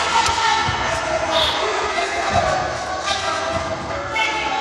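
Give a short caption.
A basketball dribbled on a hardwood gym floor, its bounces ringing in a large hall.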